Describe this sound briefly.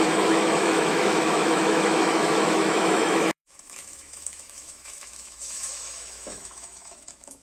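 Necchi countertop blender motor running steadily at full speed, pureeing tomatoes, red bell peppers and onion into a smooth sauce.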